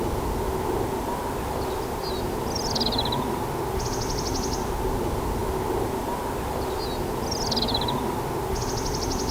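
A small songbird sings the same short phrase twice, a quick run of falling high notes followed by a buzzy trill, about every five seconds. A faint steady hum sits underneath.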